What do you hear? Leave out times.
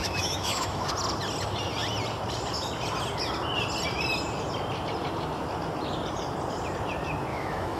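Several small songbirds chirping and singing over a steady background hiss of outdoor ambience.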